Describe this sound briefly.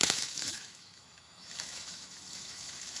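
Dry leaf litter and undergrowth crackling and rustling as a small tuberous plant is pulled up by hand from the soil.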